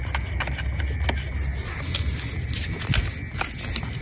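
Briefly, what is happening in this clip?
Hands fitting a hose connector and electrical plug onto a new EVAP purge valve solenoid: light rustling of plastic parts and scattered small clicks.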